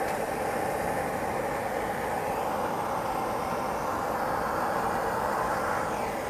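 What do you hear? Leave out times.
Handheld propane torch: a few sharp clicks.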